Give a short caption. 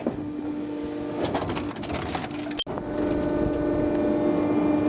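TMS-45 firewood processor running with a steady hum from its drive.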